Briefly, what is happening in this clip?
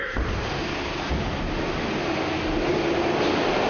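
Wheels of heavily loaded warehouse carts carrying large boxed loads rolling fast across a concrete floor.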